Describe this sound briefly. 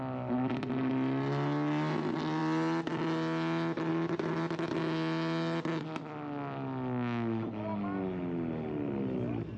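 Car engines revved hard while parked.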